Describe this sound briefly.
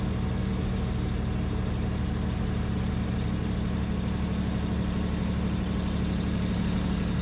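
Brockway semi truck's engine running steadily while the truck is driven, heard from inside the cab as an even, unchanging drone.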